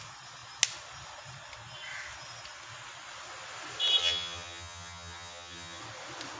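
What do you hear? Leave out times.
Sharp plastic clicks and snaps, a dozen or so at irregular intervals, as a smartphone's back cover is worked off by hand and its clips snap loose, over a low steady hum.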